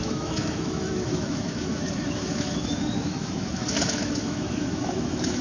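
Outdoor ambience: a steady low background hum with faint bird calls, one a short rising whistle about three seconds in and a brief high chirp about four seconds in.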